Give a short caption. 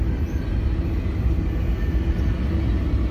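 Double-stack intermodal freight train of container well cars rolling past, its steel wheels rumbling steadily on the rails.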